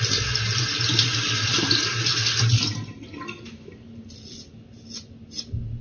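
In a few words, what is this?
water tap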